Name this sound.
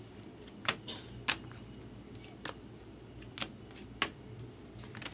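trading cards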